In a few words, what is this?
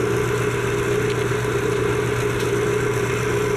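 wood lathe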